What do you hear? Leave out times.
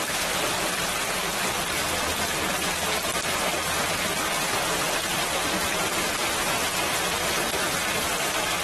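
Steady, even hiss with faint scattered ticks through it, like rain falling, with no change throughout.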